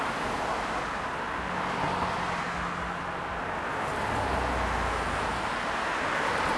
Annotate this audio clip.
Traffic noise outside shopping centre
Traffic noise of vehicles driving by outside shopping centre. Dalton Road, Epping VIC 3076. Australia. Recorded with Zoom H4n Pro. Enjoy.
Melbourne, Australia.
street, traffic, noise, driving, cars, field-recording, road, town, city